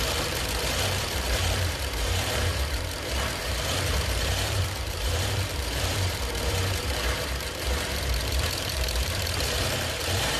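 Audi A8 D3's V8 TDI diesel engine running steadily, deep and pulsing in the low notes; the sound cuts off suddenly near the end.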